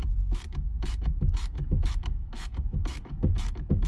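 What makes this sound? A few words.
ratchet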